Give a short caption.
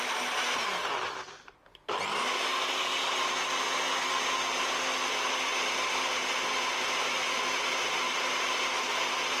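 NutriBullet blender motor blitzing garlic, fresh herbs and olive oil into chimichurri.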